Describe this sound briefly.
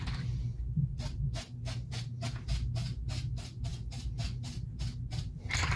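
Aerosol spray-paint can being shaken.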